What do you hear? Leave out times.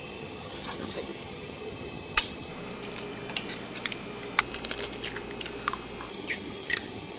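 Food preparation sounds: scattered clicks and knocks of utensils and containers.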